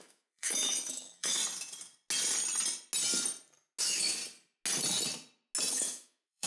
Sound effects > Objects / House appliances
GLASBrk Hammer Smash Mason Jar
broke some mason jars with a hammer in my studio. experimented with blending the SM57 with my DR-07x.
destruction, bottle, smash, jar, window, break, glass